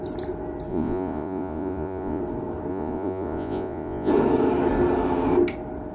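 Creality Ender 3 V3 SE 3D printer running its auto-leveling routine: a faint steady whine from its stepper motors and fans, a few light clicks, and a louder stretch of motor travel about four seconds in, lasting just over a second, as the bed and print head move.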